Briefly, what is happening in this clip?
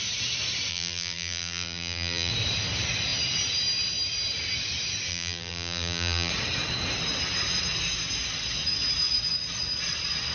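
Autorack freight cars rolling past: a low rumble of steel wheels on rail under a steady, high-pitched squeal from the wheels.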